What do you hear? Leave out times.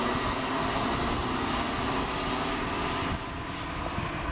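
A pack of Rotax Mini Max two-stroke racing kart engines running together. Several engine notes overlap, each rising and falling in pitch as the karts brake and accelerate through the corners.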